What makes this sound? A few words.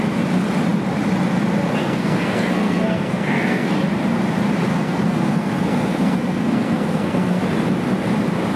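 kart engine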